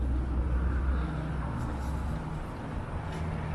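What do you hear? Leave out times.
A car passing on the street.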